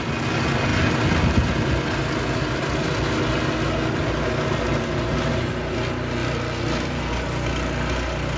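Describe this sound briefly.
Walk-behind snowblower's small engine running steadily as it clears snow.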